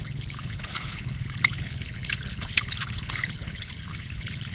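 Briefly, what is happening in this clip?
Shallow floodwater running steadily across a dirt road.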